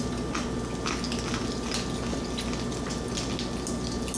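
Lychee-flavoured popping candy crackling in people's mouths, a light scattering of small pops and snaps.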